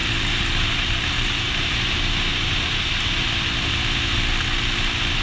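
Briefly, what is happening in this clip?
Custom-built 40-year-old Triumph motorcycle engine running steadily at cruising speed, under loud wind rush on the microphone.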